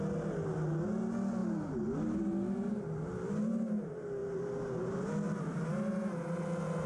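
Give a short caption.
A 5-inch FPV quadcopter's four T-Motor F60 Pro IV 1950kv brushless motors spinning Azure Vanover 5.1-inch propellers, heard from the onboard camera. The buzzing whine rises and falls in pitch again and again as the throttle is worked through a freestyle flight.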